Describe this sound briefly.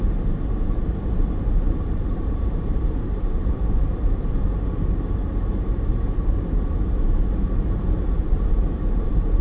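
Steady low rumble of a car driving, heard from inside the cabin: tyre and road noise with engine, and a faint steady whine above it.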